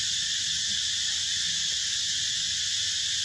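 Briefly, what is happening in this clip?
Steady, unbroken high-pitched insect chorus that keeps an even level throughout.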